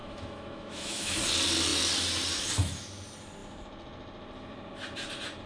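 Electric hair clippers buzzing as they cut leg hair, with a louder rasping hiss between about a half and two and a half seconds in. A few light clicks come about four and a half seconds in.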